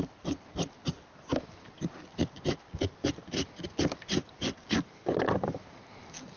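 Knife blade scraping the scalded scaly skin off a beaver tail on a plastic cutting board, in short strokes about three a second; boiling water has loosened the skin so it comes away like fish scales. The strokes stop after a louder, longer scrape about five seconds in.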